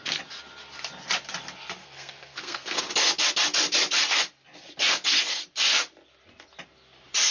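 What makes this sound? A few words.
drill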